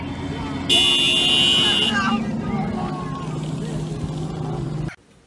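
A car driving tipped up on two wheels, its engine and road noise running steadily under voices. About half a second in, a loud high-pitched sound lasts about a second. Everything stops suddenly near the end, leaving a quiet room with faint knocks.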